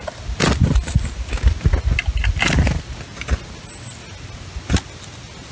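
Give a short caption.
Female hairy woodpecker working on a bark log at a seed feeder.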